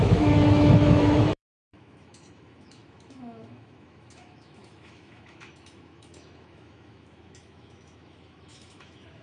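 Steady rumble of a moving passenger train, heard from inside the coach by an open window, cutting off abruptly about one and a half seconds in. A quiet room follows, with faint scattered small clinks.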